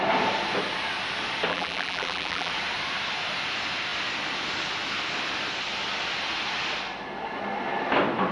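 LMS Stanier Black Five steam locomotive No. 5231 venting steam in a loud, steady hiss that starts about half a second in and cuts off suddenly near the end. A couple of short knocks follow.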